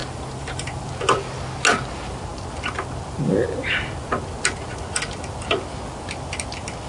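Scattered light clicks and taps of metal parts being handled and fitted on a snowblower carburetor, with two sharper clicks about a second and a half and one and a half seconds in, then a few fainter ticks.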